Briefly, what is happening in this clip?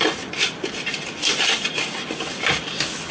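Cardstock being folded by hand and its creases burnished with a bone folder on a cutting mat: irregular paper rustles and scrapes with sharp light taps, in clusters with quieter gaps between.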